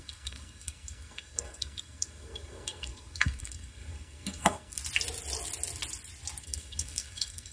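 Doughnut rings deep-frying in hot oil in a stainless steel pan: a steady crackling sizzle, with a few sharp clicks as metal tongs turn the rings in the pan.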